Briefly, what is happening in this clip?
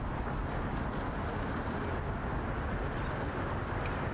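Steady, even rumble of vehicle noise, with no clear rhythm or pitch.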